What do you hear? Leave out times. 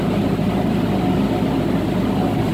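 Many honeybees buzzing steadily around an opened hive as its frames are lifted out.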